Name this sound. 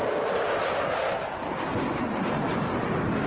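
jet engine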